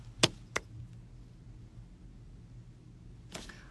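Two sharp clicks about a third of a second apart, near the start, over a low steady hum. A short breathy noise comes near the end.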